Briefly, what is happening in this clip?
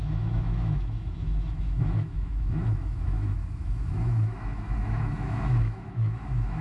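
Personal watercraft engine running at speed, its pitch wavering and dipping a few times, over the rush of water and wind buffeting the microphone.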